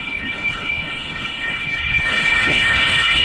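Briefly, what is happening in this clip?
Level-crossing signal bell ringing steadily as a streetcar goes by on the track, with a low rumble of the car underneath.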